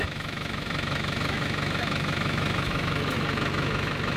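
An engine idling steadily: a low running hum with a fast, even pulse.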